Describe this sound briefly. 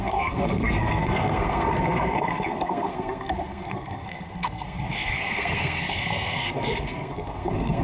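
Scuba diver breathing through a regulator underwater: a hiss on each inhale.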